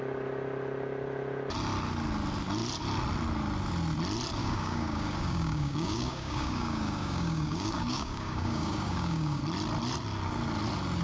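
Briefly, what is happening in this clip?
Inside the cabin of a BMW X6M, its twin-turbo V8 pulls hard at a steady pitch.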